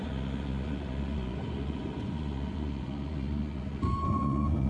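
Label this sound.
bobcat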